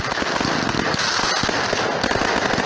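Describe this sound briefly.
Fireworks going off in a dense barrage: continuous rapid bangs and crackling, loud throughout.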